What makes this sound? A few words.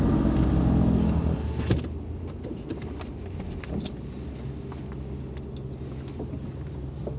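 power window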